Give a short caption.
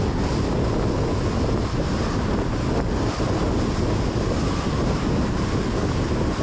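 Steady wind and road noise from a car driving at speed, with wind rumbling on the microphone.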